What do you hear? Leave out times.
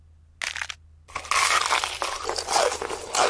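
Close-up crunchy eating.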